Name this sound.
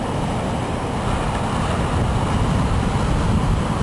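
ocean surf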